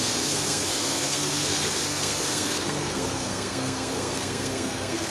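Potatoes, peas, onion and tomato sizzling in hot oil in a non-stick pan: a steady frying hiss that eases slightly about halfway through.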